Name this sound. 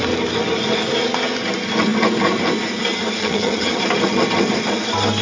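drill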